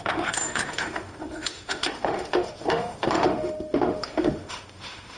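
Metal parts of a Jet JWL-1642EVS lathe headstock clinking and knocking against the spindle as they are fitted by hand: a quick run of clicks and clanks, some with a short metallic ring, dying away about four seconds in.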